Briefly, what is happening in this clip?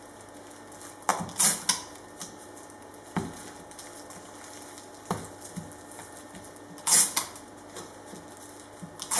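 Rustling of felt-like breather cloth being folded around a moulded part.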